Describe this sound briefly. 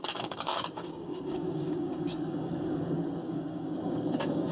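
A deck of tarot cards being shuffled by hand.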